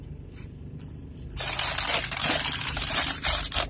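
Loud, irregular crinkling and rustling of handled paper food wrapping, starting about a second in after a quiet start.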